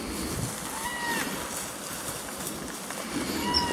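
Two faint, short animal calls about two and a half seconds apart, each rising and then falling in pitch.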